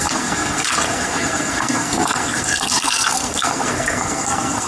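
Kare-kare's peanut sauce simmering in a pan, with a steady low bubbling and scattered small pops and drips that come in a quick cluster about two to three and a half seconds in.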